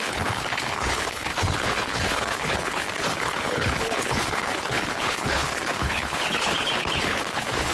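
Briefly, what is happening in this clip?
Rain falling on an umbrella: many separate drop taps over a steady hiss.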